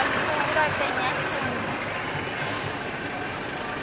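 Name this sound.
ambient noise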